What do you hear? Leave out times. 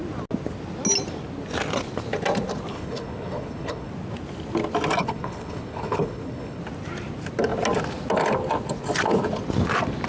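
Irregular metallic clinks, taps and knocks of hand tools and small motorbike parts being handled during a teardown.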